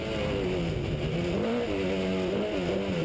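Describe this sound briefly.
Motocross dirt bike engine revving up and down as it rides.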